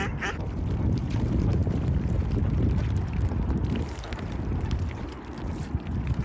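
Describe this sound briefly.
Mallard ducks quacking.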